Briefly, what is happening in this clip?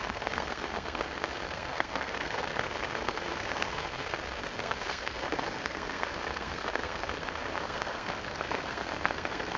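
Heavy rain falling: a steady, unbroken hiss of rain on surfaces.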